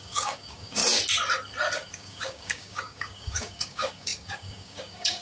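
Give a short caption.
A person chewing food, with irregular sharp clicks and crunches from the mouth.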